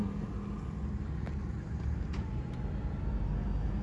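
Steady low rumble of a car's engine and tyres on the road, heard from inside the cabin while driving, with two faint ticks in the middle.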